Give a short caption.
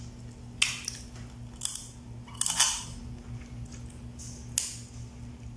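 Cooked blue crab shell cracking and snapping as it is broken apart by hand.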